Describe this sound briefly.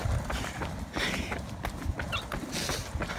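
Running footsteps on asphalt, with wind and handling rumble on a hand-held phone microphone.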